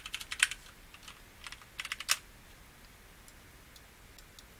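Typing on a computer keyboard: two short bursts of keystrokes in the first two and a half seconds, then only a few faint clicks.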